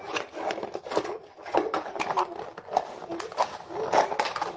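Cardboard vacuum packaging being handled and pulled apart: irregular scraping, crinkling and clicking. Brief wavering vocal sounds come and go behind it.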